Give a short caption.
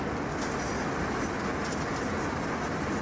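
Steady rushing noise of an airliner cabin: the even drone of the engines and airflow heard from a passenger seat, with no change in level.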